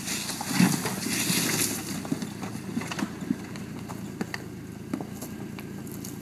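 Jeep Cherokee crawling slowly over loose creek-bed rock: tyres crunching and stones clacking and knocking under the wheels, with a louder knock about half a second in, over the low sound of the engine.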